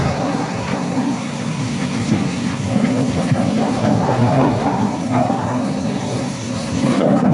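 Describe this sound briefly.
Concrete block making machine running through its moulding cycle.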